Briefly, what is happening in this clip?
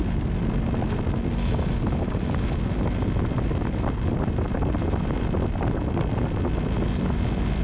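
A small boat's motor running steadily under way, with wind rushing over the microphone.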